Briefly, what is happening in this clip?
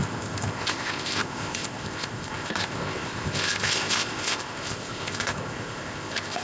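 Small wood fire of dry grass and twigs burning in a stone fireplace, crackling over a steady hiss.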